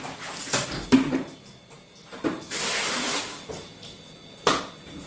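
Water sloshing and splashing as hands work in a plastic bucket of soapy water, with a few sharp knocks from the plastic buckets.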